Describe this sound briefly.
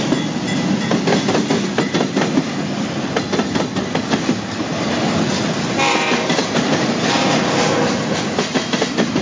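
CSX freight locomotive sounding its multi-note air horn for a grade crossing.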